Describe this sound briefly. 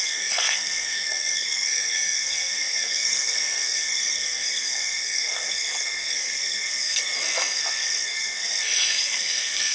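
Steady high-pitched whine and hiss, with a few faint short clicks here and there. No elephant calls.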